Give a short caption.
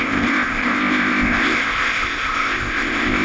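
Motocross bike engine running under load, its revs rising and falling as it is ridden over snow.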